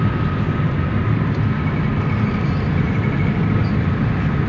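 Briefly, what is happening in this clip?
Steady road and engine noise inside a car's cabin while it cruises along a highway.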